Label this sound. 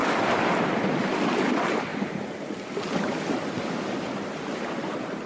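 sea waves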